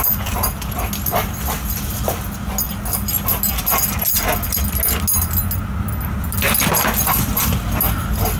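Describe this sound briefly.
A dog whining and yipping in excitement as it chases a laser-pointer dot.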